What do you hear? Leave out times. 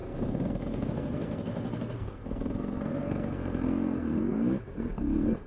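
KTM enduro motorcycle engine climbing a rocky trail, revving up and down over and over as the throttle is worked, with frequent knocks and clatter from the bike over rocks.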